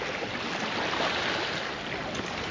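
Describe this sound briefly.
Waves washing and splashing against jetty rocks.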